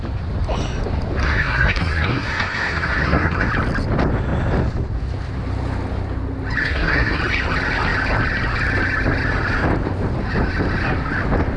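Wind buffeting the microphone over sea chop, with a spinning reel being cranked in spells, its gears whirring, starting about a second in and again about six and a half seconds in.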